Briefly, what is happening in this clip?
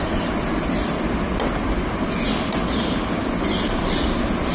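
A few light clicks, about three, of fingers working soft clay rope against a steel plate, over a steady background hiss, with a few faint high chirps here and there.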